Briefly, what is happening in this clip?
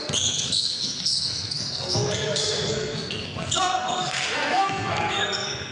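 A basketball dribbling and bouncing on a hardwood gym floor, with players' indistinct shouts, echoing in a large gymnasium.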